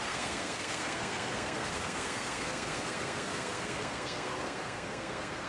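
Ocean surf breaking on a rocky shore, a steady rush of noise.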